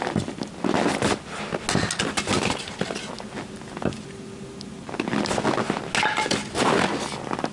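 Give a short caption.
An axe splitting firewood rounds on a chopping block: repeated sharp chops and cracks of wood splitting, irregularly spaced.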